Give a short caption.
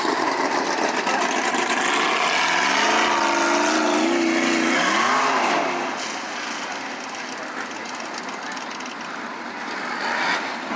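Winged dirt-track sprint cars' V8 engines running as the pack circles the track.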